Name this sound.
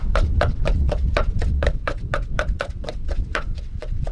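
mortar and pestle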